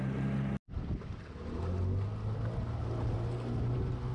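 Wooden longboat's engine running steadily, with water rushing along the hull. The sound drops out completely for a split second just under a second in.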